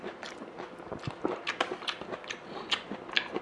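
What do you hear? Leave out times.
A person chewing forkfuls of crisp salad vegetables, mostly lettuce.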